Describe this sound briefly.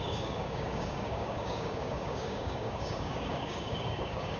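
Train running along the rails: a steady rumble with repeated sharp clicks of the wheels passing over rail joints, and a faint high wheel squeal.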